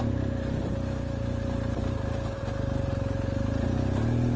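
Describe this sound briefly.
BMW R1200GS boxer-twin engine pulling the bike up a rocky dirt trail, its revs rising and falling again and again with the throttle.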